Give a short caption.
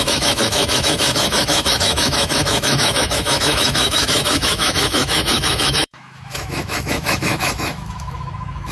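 Hand saw cutting through a fallen wooden log with steady, rhythmic back-and-forth strokes.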